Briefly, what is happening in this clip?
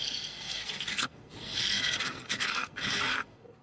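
Bowl gouge cutting a square blank of green, wet maple spinning on a wood lathe.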